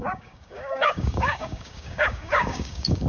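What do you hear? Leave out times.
Several dogs barking, many short barks overlapping one another.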